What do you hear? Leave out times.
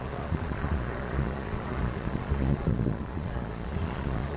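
The 7.4-litre gasoline V8 of a 2000 GMC 3500 truck running steadily at idle, with wind buffeting the microphone.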